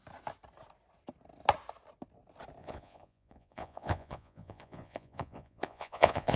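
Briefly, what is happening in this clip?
Hands handling a Hot Wheels blister-card package: the cardboard backing and clear plastic blister rustle and crinkle, with scattered sharp taps and clicks.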